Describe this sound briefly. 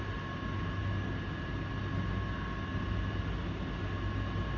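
Steady low hum with an even noisy rumble and two thin, steady high whining tones; no change throughout.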